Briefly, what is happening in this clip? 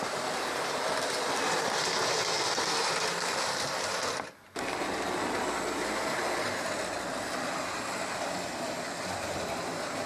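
H0-scale model diesel locomotive running along the layout track with a coach in tow: a steady whir of the small motor and rolling wheels, with occasional clicks of the wheels on the rails.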